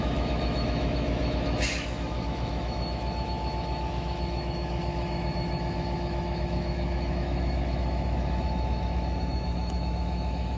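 NJ Transit PL42AC diesel-electric locomotive running close by as it moves slowly past, a steady low engine hum with a steady whine above it. A brief sharp hiss cuts in about one and a half seconds in.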